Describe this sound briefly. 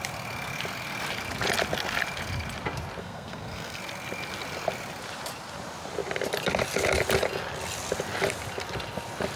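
Bicycle being ridden along a concrete sidewalk.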